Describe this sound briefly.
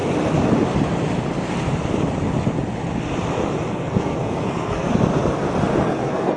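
Small waves breaking and washing up on a sandy shore, with wind blowing steadily on the microphone.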